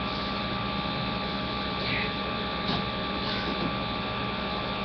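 Low, steady electrical mains hum, with a few faint brief sounds in the background.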